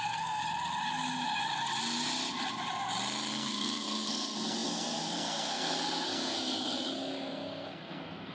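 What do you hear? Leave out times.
A pack of stock cars and pickup trucks racing on a paved short-track oval, engines revving up and down as they pass, with tire squeal in the turns.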